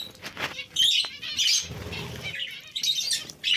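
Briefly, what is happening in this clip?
Red-crowned kakariki bathing in a shallow water dish, beating its wings in the water in quick irregular bursts of splashing and fluttering, with a few short high calls among them.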